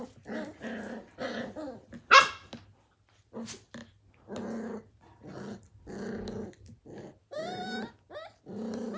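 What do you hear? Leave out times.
Australian cattle dog puppies play-fighting: a run of short puppy growls.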